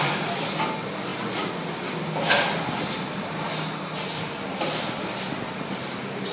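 Steel plastering trowel scraping over a white set plaster wall in repeated strokes, roughly two a second.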